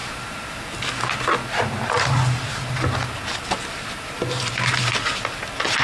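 Handling noise picked up by a podium microphone: scattered clicks, taps and rustles in two clusters as speakers change over, ending in a sharp knock about six seconds in.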